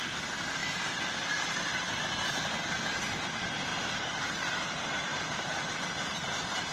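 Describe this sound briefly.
Freight train's wagons rolling past close by: a steady rumble and clatter of wheels on rail.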